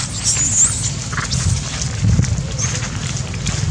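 Macaques calling with short, high-pitched squeaks in the first second, over soft rustling as they move across dry leaves on the ground.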